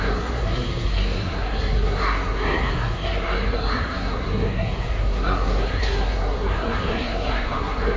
Yilan Station, Taiwan - In the station hall
Station Message Broadcast, In the station hall
18 November 2016, 18:00